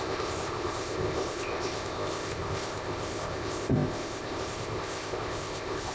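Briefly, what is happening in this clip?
Fiber laser marking machine engraving a photo into stainless steel.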